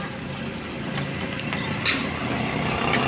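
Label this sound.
vehicle engine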